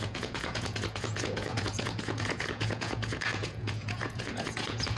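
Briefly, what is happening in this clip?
A deck of tarot cards being shuffled by hand.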